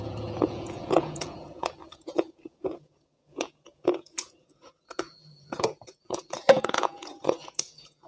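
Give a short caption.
Close-miked crunching and chewing as a person bites into and chews a hard grey bar.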